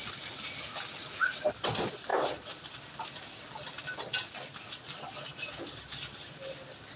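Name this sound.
knocks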